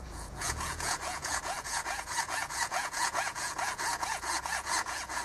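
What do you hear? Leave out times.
A small hand saw cutting through plastic on a fishing rod's butt.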